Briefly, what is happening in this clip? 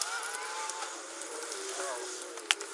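Cards being pulled from the tight slots of a Louis Vuitton Pocket Organiser and slid into a small card holder.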